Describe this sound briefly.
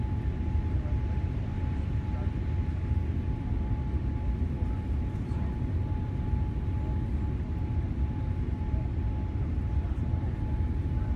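Steady cabin noise inside a Boeing 787-8 airliner on approach: a low rumble of engines and airflow, with a thin steady tone over it.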